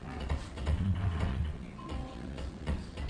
heiligenhaus, spielsalon
aufnahme in einem der zahlreichen lokalen spielsalons, der direkt an der den ort zerteilenden hauptstarsse liegt
project: social ambiences/ listen to the people - in & outdoor nearfield recordings
hauptstrasse, spielsalon